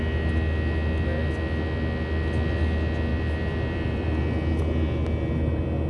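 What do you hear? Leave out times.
Steady cabin noise inside a Boeing 737-800 in its climb after takeoff: a loud low drone from the CFM56-7B turbofan engines with steady whining tones above it.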